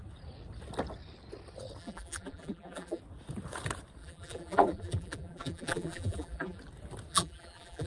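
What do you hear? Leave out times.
Small boat on the water.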